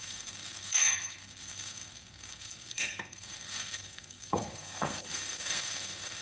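Steel ladle clinking sharply against a container about half a second in and again about two seconds later, then two softer knocks and a faint rustle as chopped microgreens are scooped into a bowl of vegetables.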